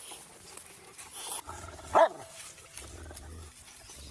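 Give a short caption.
Dogs vocalising.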